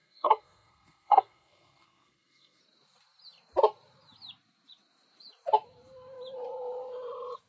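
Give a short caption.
Hens clucking now and then.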